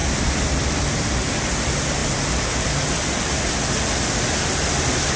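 Steady rushing hiss of water in the sculpture's fountain pool, with a low rumble underneath.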